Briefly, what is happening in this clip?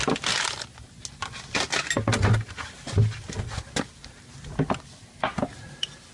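Small metal clicks and clinks of hands and a tool working at the snap ring on a John Deere 6400's rear PTO shaft, mixed with rustling handling noise.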